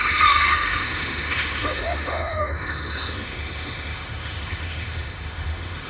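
A few faint bird chirps and short whistled glides in the first half, over a steady low hum.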